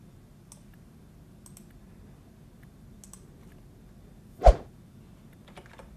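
Scattered faint clicks of a computer mouse and keyboard as code is copied and pasted, with one much louder sharp knock about three-quarters of the way through.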